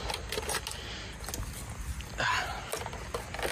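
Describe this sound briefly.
Scattered clicks and light rattles of a portable tyre inflator and its cords being handled, over a low steady rumble.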